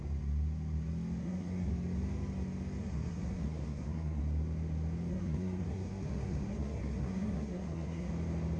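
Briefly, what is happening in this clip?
Vehicle engine running steadily under a heavy low rumble.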